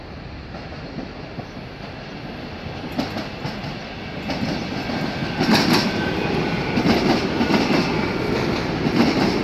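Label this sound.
electric train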